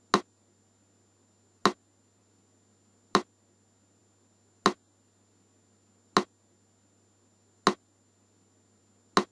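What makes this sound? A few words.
metronome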